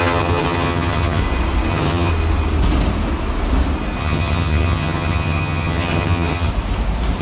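Hong Kong double-decker tram running along its rails, heard from the upper deck: a steady low rumble with a few faint clicks. A thin high whine comes in near the end.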